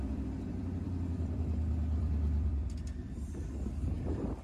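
Engine of a four-wheel-drive off-road vehicle running steadily at low speed, heard from inside the cab; a little under three seconds in its low hum drops as it eases off. A few short knocks sound from the vehicle near three seconds in and again near the end.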